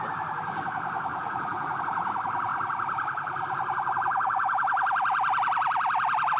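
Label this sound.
siren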